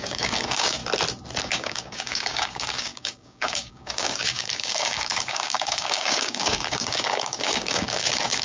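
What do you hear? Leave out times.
Thin clear plastic bags crinkling and rustling in the hands as small figure pieces are unwrapped, with a few sharp clicks along the way.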